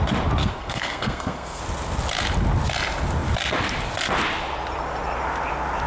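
Paintball markers firing: a scattered, irregular series of sharp pops, bunched most densely in the middle of the stretch.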